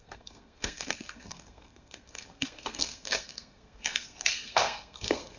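Brown packing-tape wrapping on a parcel crackling and crinkling as it is cut with scissors and pulled open, in a run of irregular sharp crackles.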